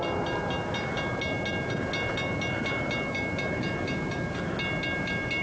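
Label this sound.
train horn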